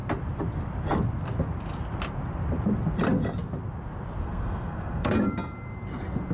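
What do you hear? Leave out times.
Knocks and clanks of gear being handled on a flatbed trailer's wooden deck, with load chain and wooden dunnage, over a steady low rumble.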